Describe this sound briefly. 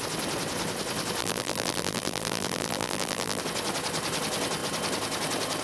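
Bell UH-1 Huey helicopter's two-bladed main rotor beating in a steady rapid chop over its turbine whine, heard from inside the open cabin as it descends to land.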